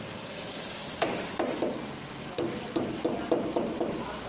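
Flat metal spatula knocking repeatedly on a steel countertop, crushing chopped garlic: about ten sharp, briefly ringing metal-on-metal knocks starting about a second in, over a steady background hiss.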